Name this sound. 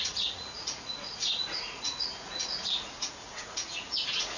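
bird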